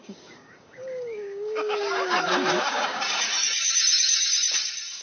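A long hummed 'mmm' that slowly falls in pitch, then, about three seconds in, a loud electric ringing like a telephone bell that lasts nearly two seconds and then stops.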